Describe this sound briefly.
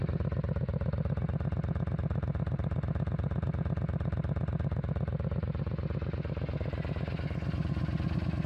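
Yamaha Stryker's 80 cubic inch V-twin idling through its stock exhaust with drilled baffles.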